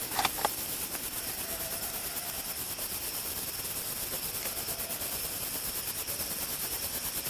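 Evening insect chorus of crickets, a steady high-pitched, fast-pulsing trill, with a couple of small clicks about half a second in.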